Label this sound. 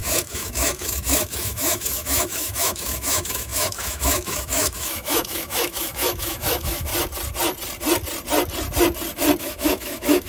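bow saw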